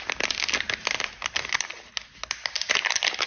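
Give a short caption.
Glossy plastic-film soap wrapper crinkling and crackling as it is opened and peeled off a bar of soap by hand.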